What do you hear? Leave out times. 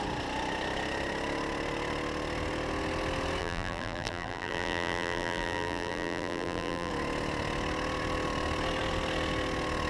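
Kart engine running at speed, heard from on board. Its pitch climbs and holds on the straights and drops and rises again through the corners.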